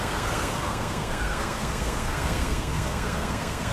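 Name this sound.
ocean waves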